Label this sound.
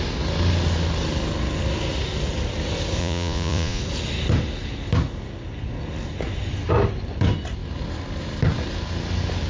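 lawn equipment engine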